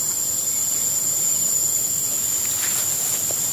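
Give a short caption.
Insects droning steadily at a single high pitch.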